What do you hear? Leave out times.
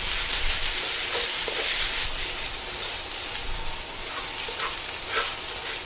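Fried rice sizzling in a hot wok while a wooden spatula stirs and tosses it, with irregular scraping strokes over a steady hiss.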